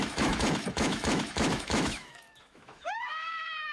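Rapid gunfire from a film's shootout, about three shots a second for the first two seconds, each shot trailing a little ringing. After a short lull, a loud high-pitched held sound rises and then holds steady through the last second.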